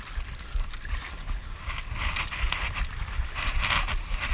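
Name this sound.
water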